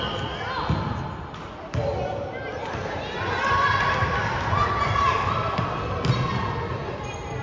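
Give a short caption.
A futsal ball being kicked and bouncing on a sports hall's wooden floor, with repeated sharp knocks among shouting voices of players and onlookers.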